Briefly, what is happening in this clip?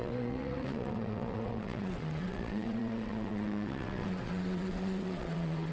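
Fiat 133 folk-race car's engine pulling hard while driving, heard from inside the stripped cabin; its note rises and falls with the throttle and gear changes, dropping sharply a couple of times as the driver lifts off.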